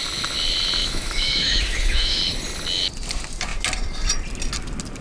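Coffee being poured from a camp kettle into a mug, with birds chirping in the background. A run of sharp clicks follows about three seconds in.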